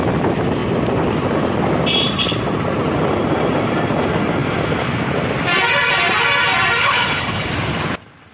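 Road and wind noise from a moving vehicle, with a short high horn toot about two seconds in and a longer horn blast held for two to three seconds from about five seconds in. The noise drops away suddenly near the end.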